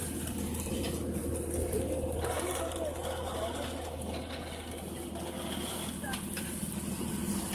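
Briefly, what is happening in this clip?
Tractor engine running at a steady drone as it pulls a drip-tape laying rig, with short clicks and rattles from the rig over it.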